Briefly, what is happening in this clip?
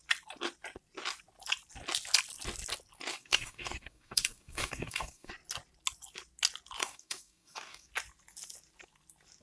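A person chewing crunchy food close to the microphone, starting on a bite of cucumber.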